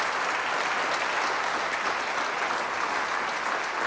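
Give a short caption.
Audience applauding steadily.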